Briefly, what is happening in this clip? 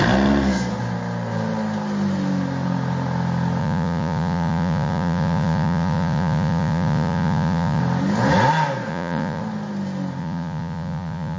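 Ferrari F430's V8 engine started in a repair shop.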